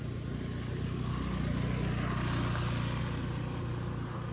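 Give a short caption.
A motor vehicle passing by.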